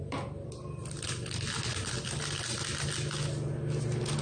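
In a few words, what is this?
plastic sachet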